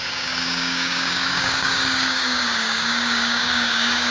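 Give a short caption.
Landini pulling tractor's turbo diesel engine at full power hauling the sled.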